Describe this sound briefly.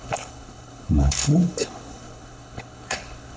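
Irregular small, sharp clicks and ticks of a Torx screwdriver and tiny screws being worked out of a laptop's bottom panel.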